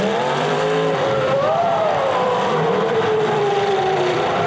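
Several demolition derby cars' engines revving and running together, their pitches gliding up and down over one another.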